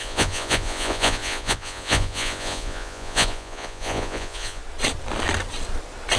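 Metal spade blade digging and scraping into leaf-covered forest soil, a run of sharp scrapes and chops about two a second.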